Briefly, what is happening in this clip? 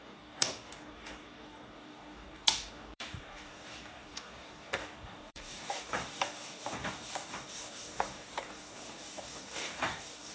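Screwdriver turning out the screws of a speaker cabinet's back panel.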